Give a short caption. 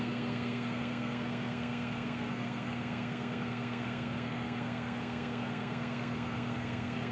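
A heavy diesel engine idling steadily: an even, constant drone with no revving.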